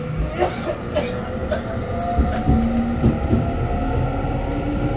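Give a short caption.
Tokyu 6000 series electric train pulling away and accelerating, heard from inside the car.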